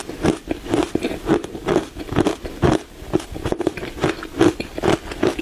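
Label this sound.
ice eating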